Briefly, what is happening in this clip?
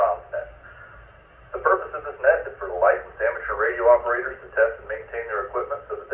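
A net control operator's voice received over the AnyTone 578 two-way radio: thin, narrowband speech from the radio's speaker, coming in phrases with short pauses.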